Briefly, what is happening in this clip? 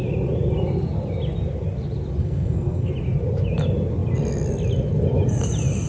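Bobcat growling low and steadily with a raw chicken drumstick held in its mouth, a possessive growl over food. Small birds chirp faintly now and then.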